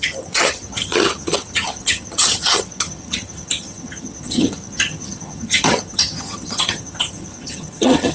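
Close-miked wet chewing and lip smacks of a person eating rice and fish curry by hand, with sharp mouth clicks at irregular intervals.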